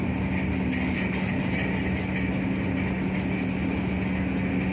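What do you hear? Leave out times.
Steady low drone of ship engines and machinery, with a constant hum, while a container ship is being brought alongside by a tug.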